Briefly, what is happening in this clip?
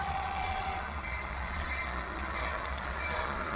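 Model diesel locomotive running along the layout, its sound playing a low diesel engine rumble.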